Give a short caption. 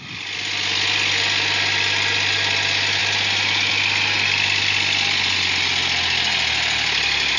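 Massey Ferguson tractor's diesel engine working under load, hauling a trolley heaped with soil.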